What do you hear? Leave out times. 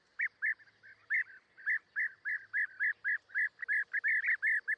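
European bee-eater calling.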